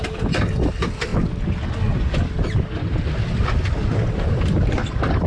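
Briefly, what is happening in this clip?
Wind buffeting the microphone aboard a boat at sea, with a steady low rumble.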